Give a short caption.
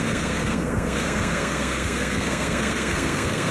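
Steady, even rushing noise with no separate events, like water or air flowing.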